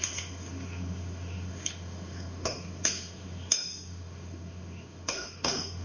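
Utensils clinking and knocking against dishes: several short, sharp clinks at irregular gaps, the loudest in the middle and near the end, over a steady low hum.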